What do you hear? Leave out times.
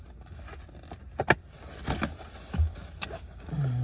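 Objects being handled inside a car cabin: a few sharp clicks.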